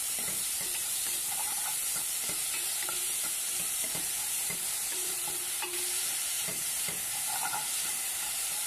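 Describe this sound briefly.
Diced tomato, onion and peppers sizzling in hot oil in a metal pot while a wooden spoon stirs them, with steady frying hiss and frequent small scrapes and knocks of the spoon against the pot.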